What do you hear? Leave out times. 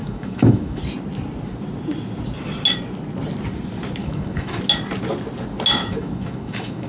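Forks clinking against ceramic noodle bowls and drinking glasses knocking on the table: about half a dozen separate sharp clinks.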